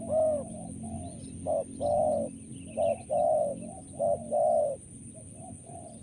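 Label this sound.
dove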